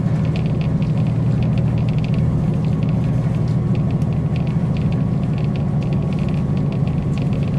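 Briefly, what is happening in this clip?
JR Hokkaido KiHa 40 series diesel railcar heard on board.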